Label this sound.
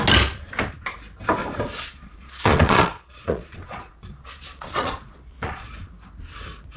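miter saw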